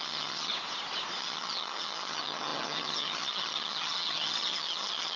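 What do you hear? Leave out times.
Many small birds chirping at once in a steady, dense chorus.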